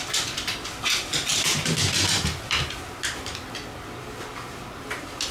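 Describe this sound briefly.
A black Shiba Inu's claws clicking and scrabbling in quick runs of taps on a wooden floor as it tugs at a bath towel.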